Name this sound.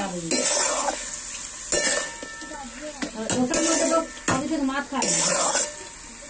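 stirring wok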